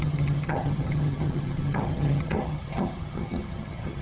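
A screwdriver clicking against a shower valve's metal stop as it is turned to shut off the hot water: a few scattered light ticks.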